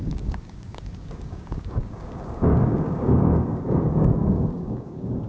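Thunder rumbling through heavy rain. A louder roll of thunder starts about two and a half seconds in and slowly dies away, while raindrops tick sharply throughout.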